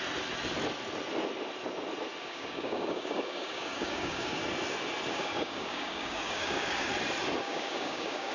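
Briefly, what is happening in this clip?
Boeing 777-300ER's twin GE90 turbofans at takeoff thrust: a steady, loud rush of jet noise with a faint steady whine, as the airliner rolls down the runway and lifts off.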